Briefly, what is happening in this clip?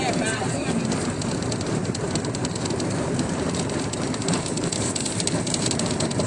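A vehicle driving on a dirt road: steady engine and road noise, with a few short high chirps over it.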